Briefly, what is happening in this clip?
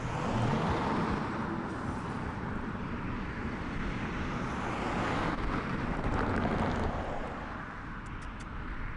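Road traffic: several cars passing one after another, each pass swelling and fading.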